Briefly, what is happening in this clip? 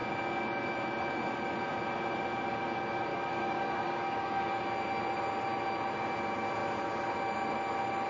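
Helicopter cabin noise in flight, heard from inside: a loud, steady drone with several steady whining tones from the machinery.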